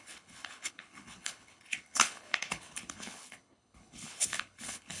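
Folded coloured paper crinkling and crackling as a paper boat is pressed flat and creased by hand, in irregular short rustles with a sharper crack about two seconds in and a brief pause just before four seconds.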